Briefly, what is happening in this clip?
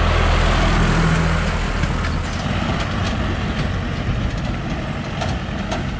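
Box truck's engine running close by as it passes.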